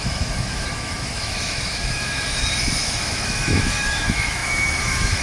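Wind buffeting the microphone outdoors: a steady low rumble with irregular gusts, the strongest about three and a half seconds in.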